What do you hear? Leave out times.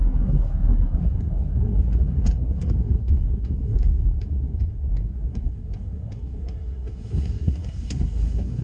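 Car cabin road noise: a steady low hum of tyres and engine on the highway.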